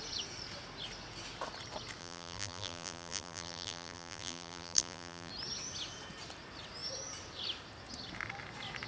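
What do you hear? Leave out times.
Small birds chirping again and again in short, high, arched calls.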